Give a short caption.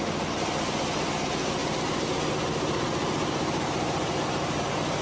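Richpeace 20-head flat embroidery machine stitching, its many needle heads running together in a rapid, steady mechanical clatter with a low hum underneath.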